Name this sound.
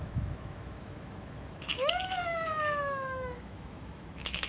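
baby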